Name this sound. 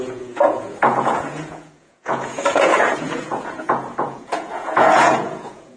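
putty blade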